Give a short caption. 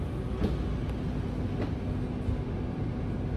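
Inside a Volvo B5LH hybrid double-decker bus standing still: a steady low rumble and hum, with irregular clicks and rattles from the bus's fittings.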